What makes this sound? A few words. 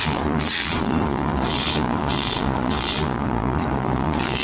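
broom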